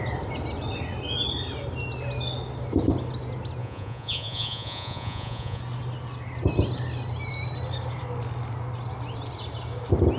Creech Wareham, UK - Army Tankfire and Ravens
The Purbeck peninsula in Dorset has a lot of Military firing ranges and army practice areas. I visit regularly and always find it disturbing and very incongruous when the roads are closed and live round firing is juxtaposed with the beauty and peace of one of the most beautiful parts of England.
Mix Pre 6 Mk11, Sennheiser 416 and homemade cardioid pair.
15 March 2022, 15:22